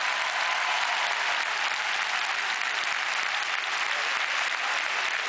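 Large basketball-arena crowd applauding, a steady, dense sound of many hands clapping at once.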